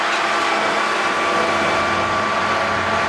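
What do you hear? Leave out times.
CAT 330C Longfront excavator's diesel engine and hydraulics running steadily as it digs and swings with a load of gravel.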